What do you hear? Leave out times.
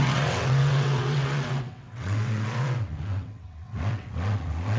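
Monster truck engines revving hard, their pitch climbing and dropping over and over as the trucks launch and power over crushed cars. Several sudden loud crashes break in as the trucks land on the car bodies.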